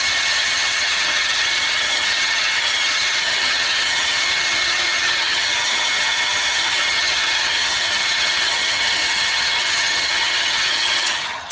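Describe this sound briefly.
Light clicks and taps of small parts and tools being handled.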